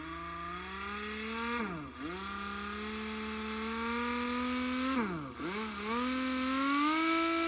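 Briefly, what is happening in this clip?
An engine running loudly with a steady low chug.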